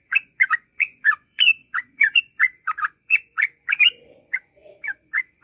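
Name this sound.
bulbul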